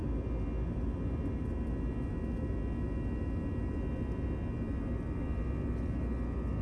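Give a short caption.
Airbus A321-211's CFM56-5B turbofan engines at takeoff thrust during the takeoff roll, heard inside the cabin over the wing: a loud, steady roar with a buzzsaw drone of many steady tones from the fan, over the low rumble of the runway.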